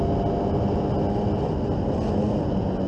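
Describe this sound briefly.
Formula Ford 1600 race car's Ford Kent four-cylinder engine heard onboard at racing speed: the pitch climbs steadily through each gear and drops sharply at each change, several times, under heavy wind rush.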